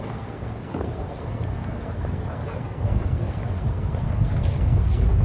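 Outdoor pedestrian-precinct ambience: footsteps on paving and faint voices over a low rumble that grows louder toward the end, then cuts off suddenly.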